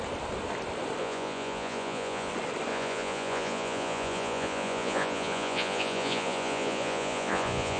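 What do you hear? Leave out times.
Shallow mountain stream running over a gravel bed, a steady rushing, with a few faint clicks.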